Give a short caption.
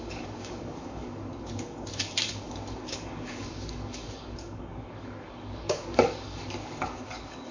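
Kitchen utensils and dishes clinking and knocking during food preparation: several sharp clacks.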